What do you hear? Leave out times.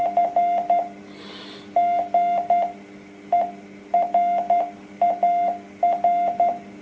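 Morse code (CW) on a shortwave transceiver: a single tone keyed on and off in dits and dahs on the 30 m band.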